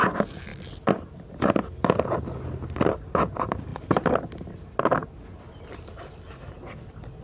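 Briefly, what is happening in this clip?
A drink poured from a plastic bottle into a tall glass, rising slightly in pitch as the glass fills.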